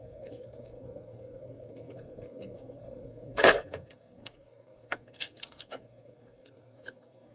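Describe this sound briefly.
Slime being squeezed by hand and poured from bottles and a cup into a glass bowl: sticky crackling and squishing in irregular bursts, with two sharp clicks, over a faint steady hum.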